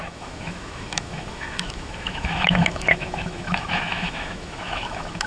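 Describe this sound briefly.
Water moving and bubbling around a camera held underwater.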